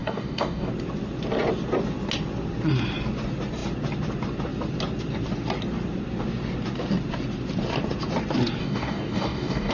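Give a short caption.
Scattered plastic clicks and knocks of hands fitting an H4 mini LED projector bulb and its wiring into a car headlight's bulb socket, with one sharp click.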